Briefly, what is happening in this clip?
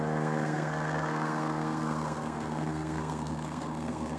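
A drag racing car's engine running loud at a steady speed after a burnout.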